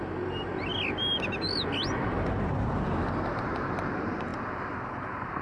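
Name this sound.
blue rock thrush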